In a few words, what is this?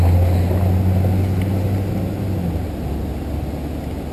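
engine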